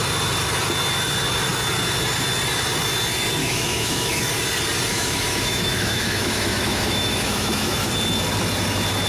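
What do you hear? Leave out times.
Diesel-electric freight locomotives led by a CSX EMD SD40-2 accelerating under load.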